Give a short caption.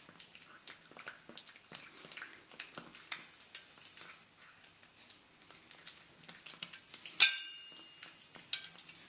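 A cat eating chunks of wet food from a stainless steel bowl: steady wet chewing, licking and small clicking sounds.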